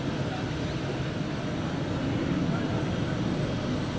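Steady, distant jet engine noise from a Boeing 767 freighter taxiing at idle power, heard across an airport as an even rumble and hiss, with faint voices nearby.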